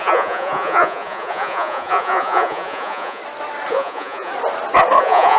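Many huskies howling, yipping and whining at once, their calls overlapping. About five seconds in there is a sharp knock, and the whole sound turns louder.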